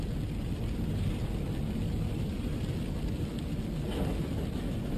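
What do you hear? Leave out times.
Steady road and engine noise from inside a car's cabin on a rain-soaked highway.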